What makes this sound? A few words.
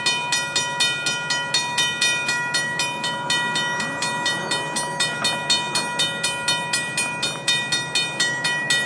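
crossing bell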